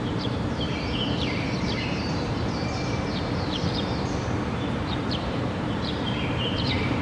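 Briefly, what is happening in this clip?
Several birds chirping and singing in the trees, quick calls overlapping one another without a break, over a steady low hum.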